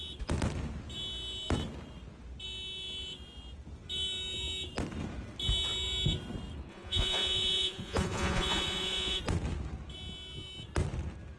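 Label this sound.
car alarm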